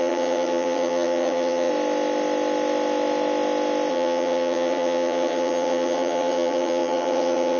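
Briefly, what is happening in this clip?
Aquarium air pump running with a steady electric hum made of several held tones, unchanging throughout.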